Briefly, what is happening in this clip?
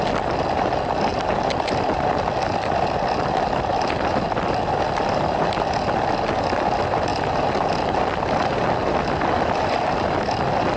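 Steady rushing noise of a bicycle being ridden along a road, its tyre on the tarmac and wind on the microphone.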